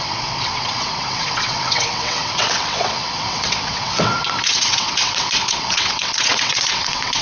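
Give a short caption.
Irregular crinkling and sharp clicks, as of small objects or packaging being handled, over a faint steady hum.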